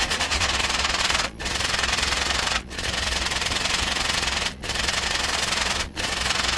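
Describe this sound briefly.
Hand-sanding a round wooden disc face-down on sandpaper glued to a board.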